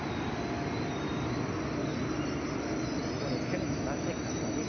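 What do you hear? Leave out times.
KTX-Sancheon high-speed train moving slowly alongside the platform as it pulls out, a continuous rumble of running gear and traction equipment with a steady low hum.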